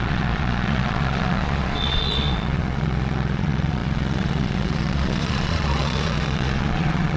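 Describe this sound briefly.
A motorcycle engine running steadily while riding through street traffic.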